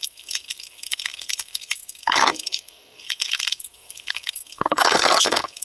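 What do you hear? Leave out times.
Vinyl bench-seat upholstery being worked onto the seat-back frame and fastened with hog rings: scattered small clicks and crackles.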